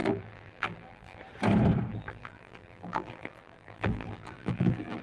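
Key clicking and rattling in the lock of an excavator's steel cab door, then the latch releases and the door opens with a loud clunk about one and a half seconds in. Scattered knocks and clicks follow as someone steps up into the cab.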